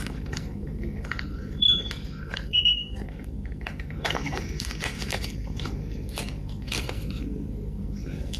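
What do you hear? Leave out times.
Clear plastic packaging crinkling as the glitter jars are unwrapped.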